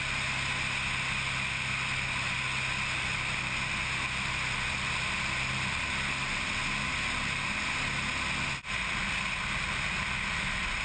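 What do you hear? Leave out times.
Steady drone of a twin-engine Aircam's engines and propellers in low flight, mixed with rushing air, heard from a camera mounted on the float.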